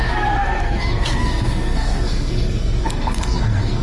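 A rooster crowing, one long held call that falls slightly and fades out about two seconds in, over a steady low background rumble with a few faint clicks.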